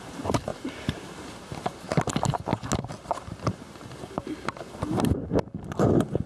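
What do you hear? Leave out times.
Handling noise from a camera held against a nylon jacket.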